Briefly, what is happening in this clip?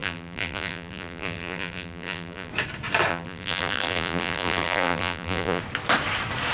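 Plastic parcel wrap crinkling and tearing as it is cut open with scissors and handled: irregular short, sharp crackles and rustles.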